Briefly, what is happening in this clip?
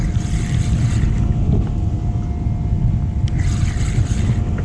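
Wind rumbling on the microphone aboard a small boat at sea.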